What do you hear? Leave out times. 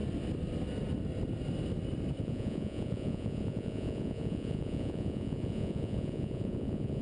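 Mazda MX-5 NB 1.8-litre four-cylinder engine driven hard on track, its pitch climbing in several long rises as it accelerates, under a dense, steady rush of wind and road noise.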